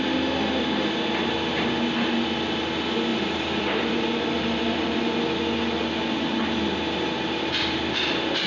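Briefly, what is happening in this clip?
CNC turning lathe running: its spindle and drives give a steady hum with a constant tone while a turret-held tool works the spinning workpiece.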